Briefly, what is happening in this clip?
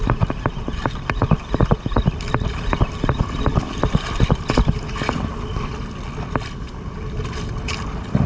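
A small outrigger fishing boat at sea: a steady mechanical hum under wind on the microphone and splashing water.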